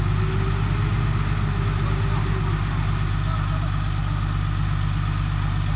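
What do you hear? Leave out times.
Heavy construction-machine diesel engine running steadily at an even speed: a deep, constant drone with no revving.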